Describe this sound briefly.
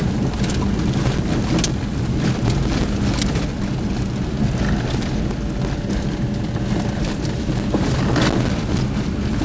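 Motor vehicle driving along a rough forest road, heard from inside the cab: a steady low engine and road drone with scattered knocks and rattles as the wheels hit bumps.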